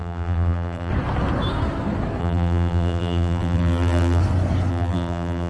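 Motor traffic on a busy road, a steady rush of passing vehicles. About three and a half seconds in, one vehicle's low engine hum swells as it passes close.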